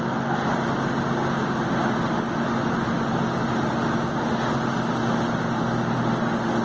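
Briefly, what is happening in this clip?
Fire engine's engine running steadily to drive its pump, with the rushing hiss of a fire hose's water jet spraying onto a burning car.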